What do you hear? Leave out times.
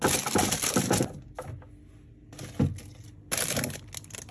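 Small round fruit poured into clear plastic fridge bins: cherry tomatoes and blueberries clattering and rolling across the plastic. Between the pours there are sharp knocks and clacks from the bins being handled.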